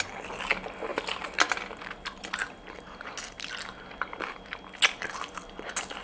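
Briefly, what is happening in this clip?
Close-miked eating of crispy fried chicken: biting in and chewing, with scattered short crunches and crackles.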